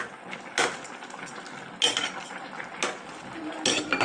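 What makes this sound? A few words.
pot and ladle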